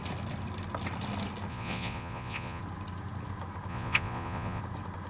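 Battery-powered TrackMaster toy train running: a low, steady motor hum with faint clicks from the trucks' wheels on the plastic track, and one sharp click about four seconds in.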